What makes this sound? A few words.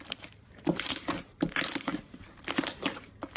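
slime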